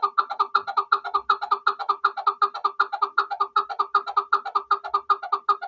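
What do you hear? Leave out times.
Caged chukar partridge calling.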